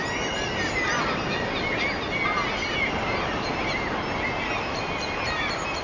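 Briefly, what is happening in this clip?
Many seabirds calling over one another.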